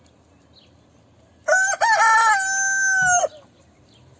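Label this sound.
rooster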